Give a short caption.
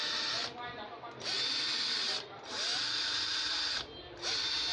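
A DCA ADJZ18-10E cordless drill's motor is run in repeated short trigger pulls, about fifteen bursts.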